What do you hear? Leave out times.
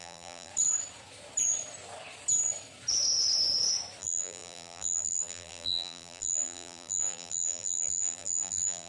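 A caged kolibri ninja (Van Hasselt's sunbird) singing loudly: a long, varied run of short, high, sharp notes in quick succession.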